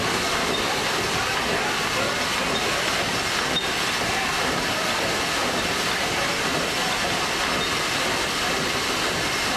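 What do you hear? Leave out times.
Liberty ship's triple-expansion steam engine running, heard in its engine room: a loud, steady mechanical noise with no clear beat.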